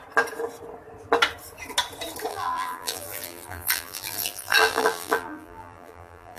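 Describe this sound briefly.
A metal ladle knocking and scraping against an aluminium pressure-cooker pot as mutton-and-potato curry is ladled out into a serving dish.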